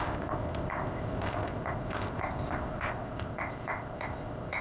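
Wooden spoon scraping diced raw potatoes out of a bowl into a stainless steel pot of boiling water: a run of sharp knocks and clinks of spoon and bowl against the pot's rim, two or three a second, some ringing briefly.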